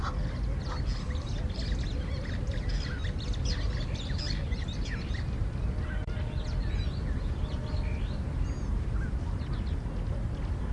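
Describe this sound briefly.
Assorted wild birds calling faintly.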